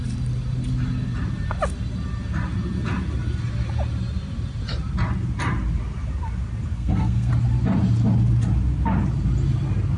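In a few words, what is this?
chicken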